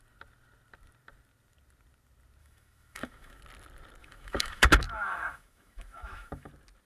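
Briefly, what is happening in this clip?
Motorcycle engine running with a faint steady hum under snowstorm wind on a helmet camera.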